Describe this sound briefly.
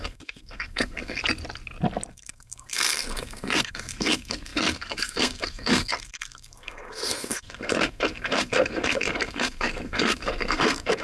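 Close-miked ASMR eating: crunchy, wet chewing of sauced fried chicken and kimchi.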